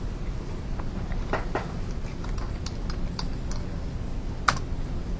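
Computer keyboard being typed on: an irregular run of separate key clicks, with one louder click about four seconds in, over a low steady room hum.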